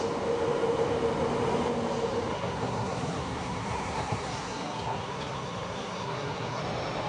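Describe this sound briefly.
A 700 series Shinkansen pulls out of the station and runs past along the platform, picking up speed. Its motor whine glides slowly in pitch over a steady rolling rush, with two spells of louder hiss.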